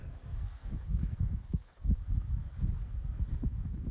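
Wind noise on a phone's microphone, a low rumble rising and falling in gusts, dropping away briefly about two seconds in.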